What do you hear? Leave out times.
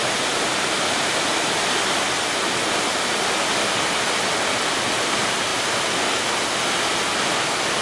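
Tall waterfall plunging into a rocky pool: a steady rush of falling water and spray that never lets up.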